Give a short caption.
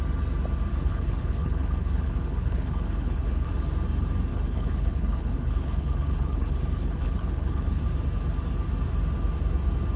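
Steady low rumble of a stationary vehicle idling, with a faint steady whine above it.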